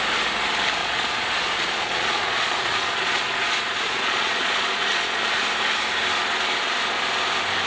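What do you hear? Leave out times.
A running motor or engine makes a steady mechanical noise.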